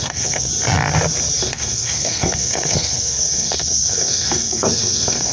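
Steady high chirring of insects, with small plastic clicks and rubbing as a tail-light bulb socket is twisted and wiggled in its housing; one sharp click a little over one and a half seconds in.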